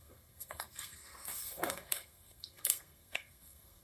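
A hardcover picture book's page being turned by hand: a few faint, brief paper rustles and taps, the loudest about two seconds in.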